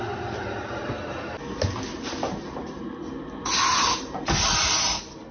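Disinfectant spray bottle hissing out two bursts of mist about four seconds in, the second slightly longer, with a couple of faint clicks before them.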